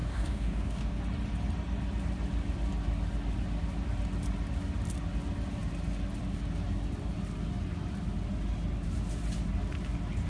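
A steady low rumble, with a few faint crunches scattered through it from a rabbit chewing on a leafy twig.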